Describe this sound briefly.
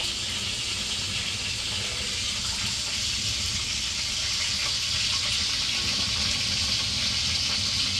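Hot water pouring steadily from a pot of boiled potatoes through a straining lid into a stainless steel sink, a continuous splashing hiss as the potatoes are drained.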